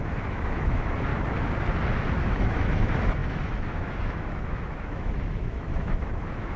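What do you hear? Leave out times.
Wind rushing over the microphone of an MD80 microcam in flight on a model plane.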